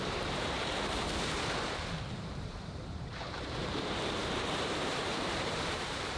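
Small waves breaking and washing over the shallows at the shoreline, in two surges with a lull between them about two seconds in, with wind on the microphone.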